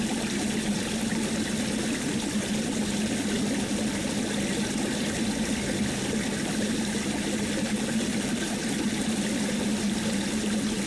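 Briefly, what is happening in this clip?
Steady running water, like a trickling stream, unchanging throughout.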